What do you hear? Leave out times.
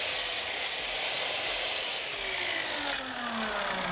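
Silverline compound mitre saw cutting through oak, with a high whine over the noise of the cut.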